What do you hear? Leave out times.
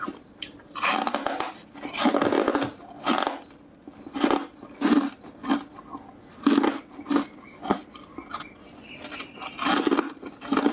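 A person biting and chewing frost-coated hard ice, with crisp crunches and crackles coming in quick, irregular flurries.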